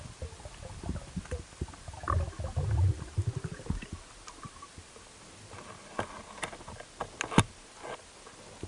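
Underwater noise picked up by a diving camera in its housing: a low, fluttering rumble of water movement over the first few seconds, then a handful of sharp clicks and taps.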